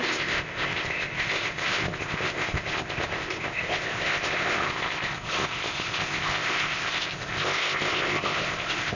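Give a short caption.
Crumpled packing paper crinkling and rustling as it is pulled out of a new backpack's main compartment.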